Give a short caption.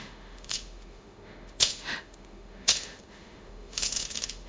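Cloth rustling and small sharp clicks and taps as a cloth and items are handled at a box.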